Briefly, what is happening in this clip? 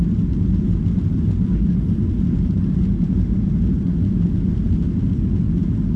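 Steady low cabin rumble of a Boeing 737-800 on the ground, heard from a seat over the wing as it taxis with its CFM56-7B turbofans running.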